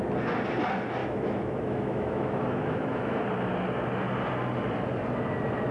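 Steady low engine drone with a hum, and a short burst of hiss about half a second in.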